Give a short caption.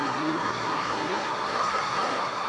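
Chevrolet S-10 mini two-wheel-drive pulling truck's engine at high revs under load as it drags the pulling sled down the dirt track.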